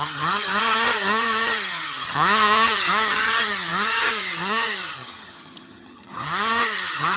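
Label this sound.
chainsaw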